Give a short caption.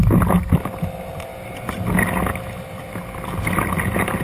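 Water splashing and slapping against a stand-up paddleboard's hull as it is paddled, heard close to the board's deck, with the irregular wash of paddle strokes.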